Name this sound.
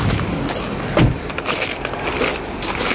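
car door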